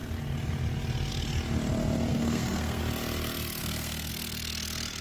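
Racing lawn mower's small engine running hard as it passes close by, loudest about halfway through and fading as it pulls away.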